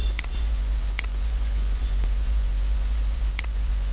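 Three sharp computer mouse clicks, unevenly spaced, as images are selected in a captcha, over a steady low electrical hum that is the loudest thing heard.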